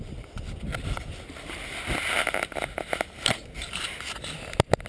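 Dry grass and heather rustling and scraping against a body-worn camera and clothing as the wearer moves through the vegetation, with a few sharp knocks near the end.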